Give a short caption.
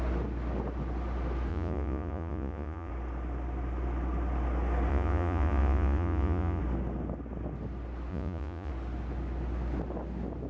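Ferry engine running with a steady drone, mixed with wind buffeting the microphone.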